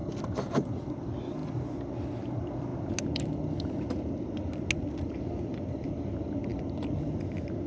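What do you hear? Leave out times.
Boat engine running steadily.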